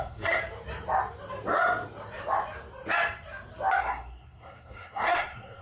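A dog barking repeatedly, about ten short barks at irregular intervals.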